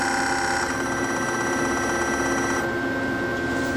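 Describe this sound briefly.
Fanuc servo motor driving the Nikken 4th-axis CNC rotary table round in short powered moves.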